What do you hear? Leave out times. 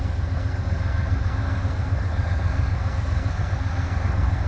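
Amtrak GE P42DC diesel locomotive running steadily while the train stands still, a low, even engine sound with no change in speed.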